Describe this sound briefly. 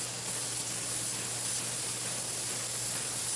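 Pencil painting machine running: a steady, even hiss over a constant low hum, with no separate clicks or knocks.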